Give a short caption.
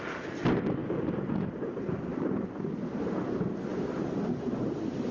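Thunder: a low rumble builds.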